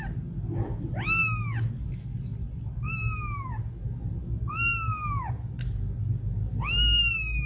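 A young kitten meowing repeatedly, high-pitched calls that rise and then fall, about one every two seconds. The last call is the longest.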